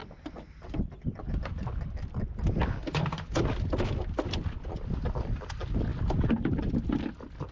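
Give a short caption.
Irregular knocks and taps on a small fishing boat's deck as freshly caught horse mackerel flap and are handled, over a low rumble of wind on the microphone and the boat at sea.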